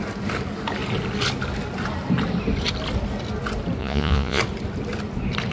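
Hand-rowed tour boat gliding along a canal: water splashing and short irregular knocks from the oar, over a steady low hum.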